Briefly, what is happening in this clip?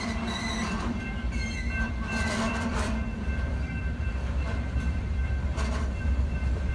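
Freight train of covered hopper cars rolling past, a steady low rumble with high steady wheel squeal.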